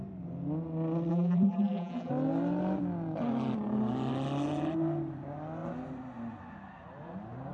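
Drift car's engine revving hard, its pitch climbing and dropping several times with throttle blips and shifts. A burst of tyre squeal comes about three seconds in, then the engine note fades back.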